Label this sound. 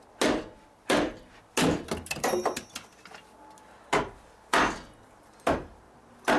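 hammer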